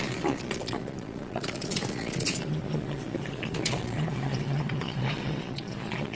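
A baby chewing a mouthful of egg: faint soft mouth sounds and small scattered clicks.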